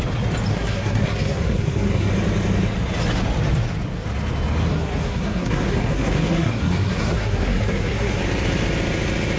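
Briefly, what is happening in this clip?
Detroit Diesel Series 60 12.7-litre engine of a dump truck running under load on the road, heard from the cab. Its pitch drops and climbs again several times as the 18-speed Eaton Fuller gearbox is shifted.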